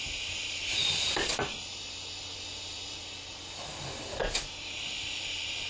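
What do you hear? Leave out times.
Sharp knocks and clacks, several in quick pairs, from a homemade PVC pneumatic cylinder being handled, its half-inch bolt ram sliding in and out through neoprene-and-washer seals that are dry and starting to come out with the shaft, over a steady hiss.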